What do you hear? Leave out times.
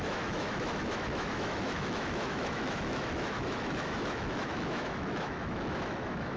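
RC trainer plane's engine and propeller running, with wind rushing over the cowl-mounted camera's microphone: a loud, steady noise.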